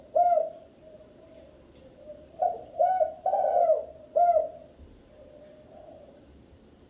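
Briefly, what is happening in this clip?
Spotted dove cooing.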